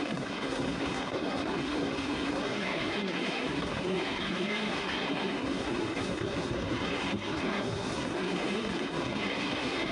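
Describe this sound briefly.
DN iceboat running fast over the ice at about 35–47 km/h: a steady rushing noise of the runners on the ice and the wind.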